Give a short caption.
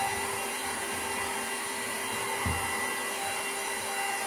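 Handheld vacuum cleaner running steadily with a motor whine.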